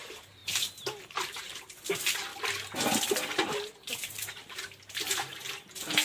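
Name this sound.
water splashing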